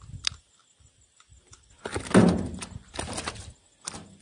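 Paddling a small boat: irregular knocks and swishes of the paddle, roughly one a second from about halfway, with a single soft thump and click just under half a second in.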